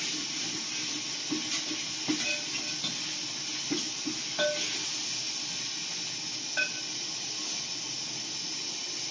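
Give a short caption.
Large aluminium cooking pot on a gas-cylinder burner: a steady hiss of cooking over the flame.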